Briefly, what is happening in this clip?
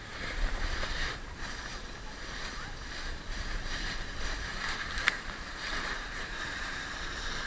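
Toboggan sliding down a snow slope.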